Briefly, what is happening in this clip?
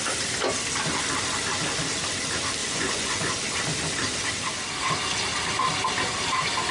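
Beaten eggs sizzling in hot oil in a nonstick frying pan as they scramble, with a slotted spatula stirring and scraping them.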